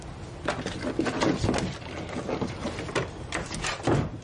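Irregular knocks and clatter of hard objects being handled and set down, with a heavier thump about four seconds in.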